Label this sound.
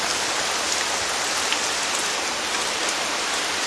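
rain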